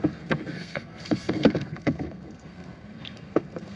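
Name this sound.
kayak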